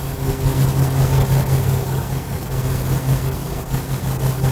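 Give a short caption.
A steady low mechanical hum, like a running engine, holding one even pitch throughout.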